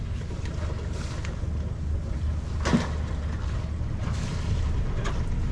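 Yacht's inboard engine running steadily at low revs as the boat motors slowly, a low drone with wind on the microphone. A single sharp knock sounds about two and a half seconds in.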